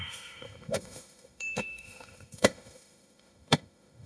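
A pick striking hard, stony ground in a few sharp single blows about a second apart; one blow near the middle is followed by a brief high ring.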